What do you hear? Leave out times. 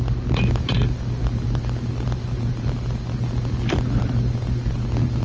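Small handling sounds from hands working on a plastic scale ship model.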